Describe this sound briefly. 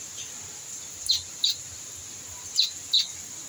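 A bird chirping.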